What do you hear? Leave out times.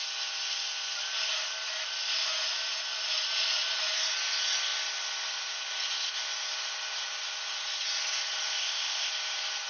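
Metal-gouging torch cutting old weld and a crack out of a John Deere 748H skidder grapple's ear boss: a steady harsh hiss that varies a little as the torch moves.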